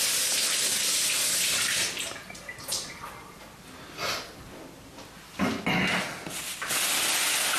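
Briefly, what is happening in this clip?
Water running from a kitchen tap in two spells of steady rushing.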